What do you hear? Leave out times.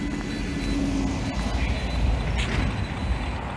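A road vehicle passing.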